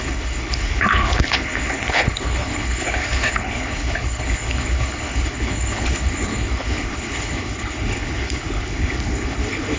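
A wooden ladle knocking against a large metal cooking pot while stirring: a few light knocks about a second in, with one sharp knock about one and a half seconds in. After that there is only faint background noise.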